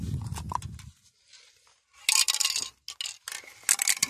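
Aerosol spray paint can being handled, with knocks and clinks in the first second, then short hissing sprays: one about halfway through and a few shorter ones near the end.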